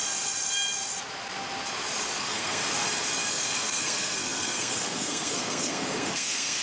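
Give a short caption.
Sawmill machinery running as large timbers are sawn and moved on the carriage and rollers.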